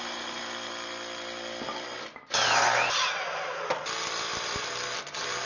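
Power tools working lumber: a motor runs steadily for about three seconds, then a Ryobi miter saw cuts through a wooden board, the loudest part, followed by a drill driving screws in several short runs.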